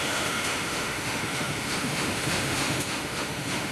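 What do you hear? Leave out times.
LMS Princess Coronation class four-cylinder Pacific steam locomotive 46233 'Duchess of Sutherland' giving off a loud, steady hiss of steam, which escapes low at the front by the cylinders.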